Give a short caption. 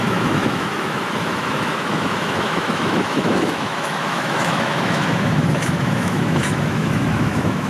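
Vintage CTA stainless-steel rapid-transit cars rolling slowly past on curved track.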